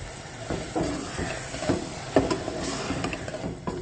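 Onion-tomato masala hissing in a metal pot with water just added to it, and a large metal spoon knocking and scraping against the pot a few times as it is stirred.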